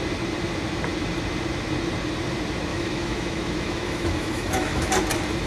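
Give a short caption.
Steady hum in the workshop.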